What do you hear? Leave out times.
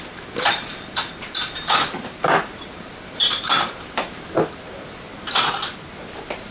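Ceramic mugs and glass tumblers being set into a dishwasher's wire top rack: scattered light clinks and knocks, with a quicker run of them late on.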